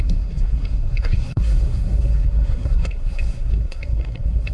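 Car engine and road rumble heard from inside the cabin as the car drives slowly, with faint light ticks scattered through it.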